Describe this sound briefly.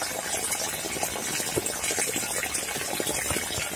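Water running and splashing from an outdoor standpipe tap onto the ground.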